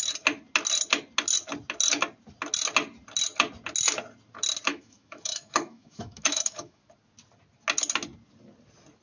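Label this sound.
ratchet wrench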